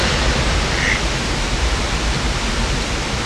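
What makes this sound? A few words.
stream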